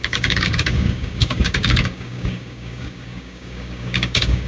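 Computer keyboard being typed on in quick runs of keystrokes: a run at the start, another between about one and a half and two seconds in, then a couple of keystrokes near the end. A steady low hum runs underneath.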